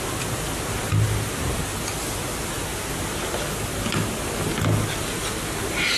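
Handling noise from a small wooden skewer car chassis with rubber wheels: three light, separate clicks as the parts are knocked together and set on a tabletop, then a short scraping rustle near the end as it is turned over on the table.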